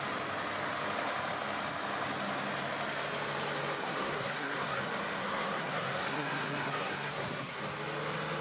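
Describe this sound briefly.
A New Holland TM120 tractor's diesel engine running steadily as it pulls a Vicon RF 2235 round baler that is picking up and baling cut grass, the engine's steady hum mixed with the baler's mechanical clatter and rush.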